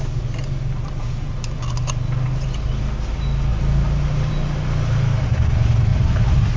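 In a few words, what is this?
engine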